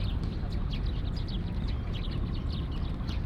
台大醉月湖, Da’an Dist., Taipei City - Many sparrows
At the university, Bird sounds, Goose calls, Many sparrows